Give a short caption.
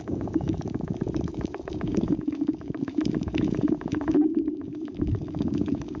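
Water gurgling and bubbling, muffled as heard through an underwater camera housing, over a steady low rumble. It breaks off and changes abruptly a few times.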